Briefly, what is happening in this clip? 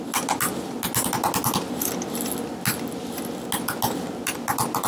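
Typing on a computer keyboard: irregular runs of quick keystrokes.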